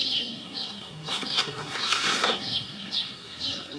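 A small bird calling over and over, short high chirps that each fall in pitch, about two or three a second. A brief patch of crisp rustling comes about halfway through.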